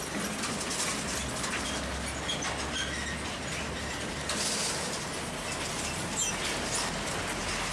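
Mitsubishi Fuso truck passing close by, towing a long empty steel trailer: a steady low diesel rumble with loud, continuous rattling and clanking from the empty trailer frame as it rolls over the road.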